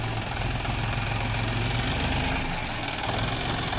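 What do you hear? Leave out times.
Diesel engines of Mahindra and John Deere tractors running as they drive slowly past, one after another.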